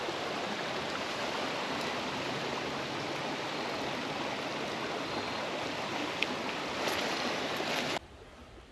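Creek water running steadily over a rocky bed, a constant rushing hiss with a couple of faint clicks near the end. The sound cuts off abruptly about seven and a half seconds in, leaving only a quiet background.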